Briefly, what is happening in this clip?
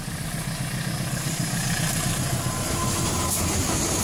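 A diesel locomotive hauling a container freight train approaches.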